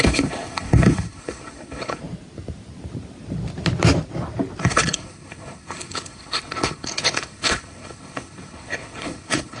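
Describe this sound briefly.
A small cardboard toy box being handled and worked open by hand: scattered scrapes, clicks and knocks of fingers and scissors on the cardboard and its tape.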